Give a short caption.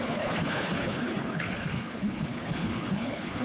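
Electric-hauled passenger train departing past the platform.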